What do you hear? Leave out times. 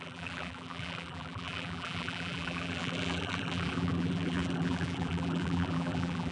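Massey Ferguson 2607 tractor's diesel engine running under load while its front loader scrapes and lifts soil.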